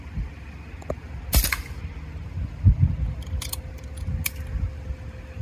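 A single sharp crack from an air rifle about one and a half seconds in. A louder low thump follows about a second later, then a few small clicks, over a steady low rumble.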